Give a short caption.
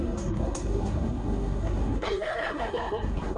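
A steady low mechanical hum runs throughout.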